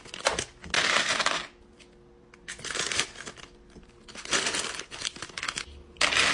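Tiny miniature bottle charms clattering and rattling against each other as they are scooped by hand into a clear plastic bag, with some bag crinkle. The sound comes in about four bursts with short pauses between.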